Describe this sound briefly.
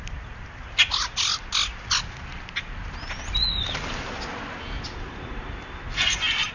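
Grackles calling: a run of sharp, clicky notes.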